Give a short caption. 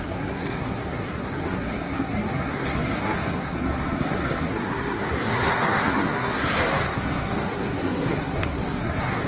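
Sea waves washing against rocks at the foot of a cliff, with wind buffeting the microphone.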